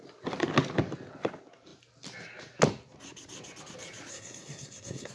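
Rubbing and scraping on a surface, with sharp knocks about half a second in and a louder one about two and a half seconds in; after that, quick, even scratching strokes.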